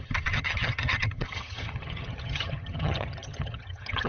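A man plunging into the sea, then water churning and gurgling close to the microphone. A sharp knock comes about one and a half seconds in and a louder rush of water near the end.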